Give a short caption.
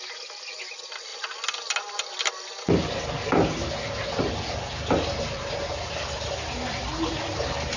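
Sharp clicks and taps of a screwdriver working the screws on the plastic cabinet of a Sanyo top-loading washing machine, over a steady background hiss.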